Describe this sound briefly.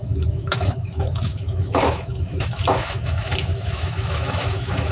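Irregular clicks, taps and rustling from objects being handled right against the microphone, with stretches of scraping rustle.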